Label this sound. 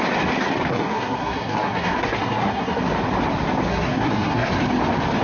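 train horn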